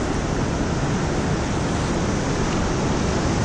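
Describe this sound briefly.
Steady rushing roar of a large whitewater rapid just ahead on the river.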